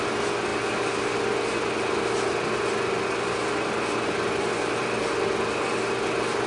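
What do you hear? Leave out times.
A steady, unchanging mechanical drone with a constant hum.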